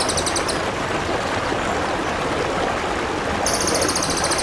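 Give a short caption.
Crested jay (cililin) calls over steadily flowing water.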